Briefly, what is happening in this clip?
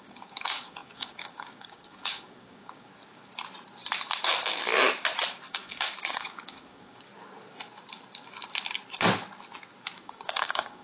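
Scattered sharp clicks and taps from a folding knife and a cellophane-wrapped playing-card box being handled on a table.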